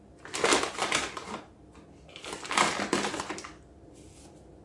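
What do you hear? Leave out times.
Disposable plastic piping bag crinkling as it is handled and squeezed with soft cookie dough inside.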